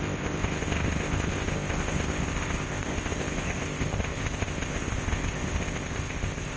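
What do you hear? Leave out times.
Yamaha TDM850 parallel-twin engine running at a steady road speed, mixed with constant wind rush on the action camera's microphone, partly damped by fluff stuck over the mic.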